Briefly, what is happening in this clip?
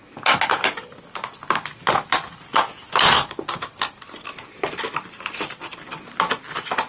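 Small plastic packet of silver flakes crinkling in the hands in irregular crackles as it is squeezed and shaken to tip the flakes out.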